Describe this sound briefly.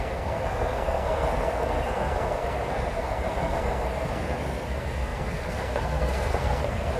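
A train's cars passing close by, wheels running steadily on the rails.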